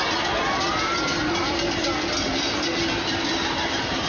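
Running of the bulls in a narrow street: shouting voices over a dense, steady crowd roar, with a rapid clicking clatter throughout.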